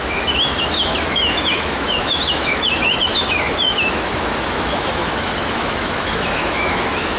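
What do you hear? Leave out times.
Woodland birdsong.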